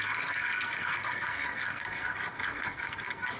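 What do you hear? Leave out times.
Small balls rolling and clattering along the tracks of a sliding ball-drop toy, a dense stream of clicks and rattles.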